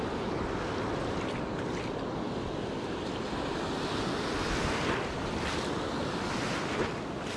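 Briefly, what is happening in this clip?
Ocean surf washing onto a sandy beach, with wind buffeting the microphone.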